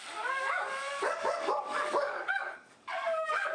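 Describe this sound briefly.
A dog howling along in long wavering howls with yips, head raised, in several stretches with short breaks. Under it, held notes from a harmonica played alongside as the dog's 'sing' trick.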